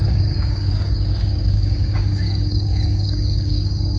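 Belarus tractor's diesel engine running with a low, steady rumble, under a high, pulsing chirp of insects.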